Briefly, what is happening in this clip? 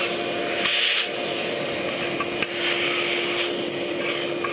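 A few light knocks and clicks.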